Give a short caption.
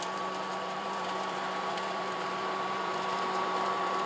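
Ryobi 40-volt Vac-Attack cordless leaf vacuum and mulcher running steadily, a fan whine over rushing air, as it sucks up maple seeds from the gutter and lawn. A few sharp ticks come through along the way.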